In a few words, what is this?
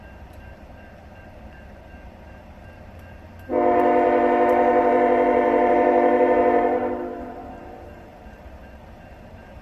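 train horn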